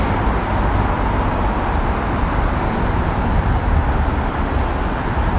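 Steady city traffic noise with a low rumble. From about four and a half seconds in, a small bird chirps in a quick series of short, slightly falling high notes.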